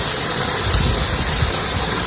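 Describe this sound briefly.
Shallow stream running over rocks, a steady rushing of water.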